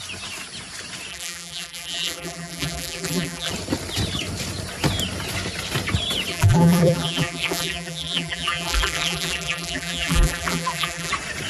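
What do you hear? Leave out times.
Chickens clucking faintly.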